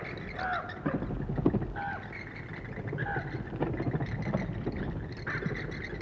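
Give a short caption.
Bats squeaking in a belfry, short high chirps coming irregularly over a low rumble, with scattered soft knocks and flutters.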